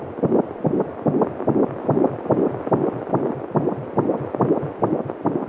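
Fetal heartbeat at 35 weeks heard through a BabyBeat fetal Doppler's speaker: a fast, even pulse of about two and a half beats a second, matching the 150–170 beats per minute on its display.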